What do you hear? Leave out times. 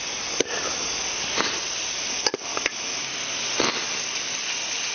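Cubes of seasoned pork shoulder sizzling as they sear in oil in a hot enameled cast-iron pot, with sharp clicks now and then from metal tongs setting more pieces in the pan.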